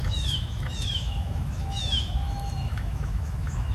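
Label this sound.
bird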